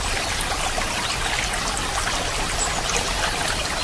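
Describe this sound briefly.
A steady, even hiss like running or trickling water.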